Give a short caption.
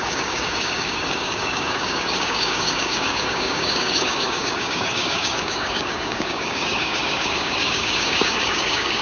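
A ground fountain firework ('Open Sesame') burning.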